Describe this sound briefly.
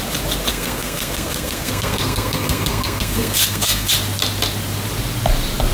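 Fine mesh sieve with a plastic rim being shaken and tapped to sift matcha powder and flour into a glass bowl.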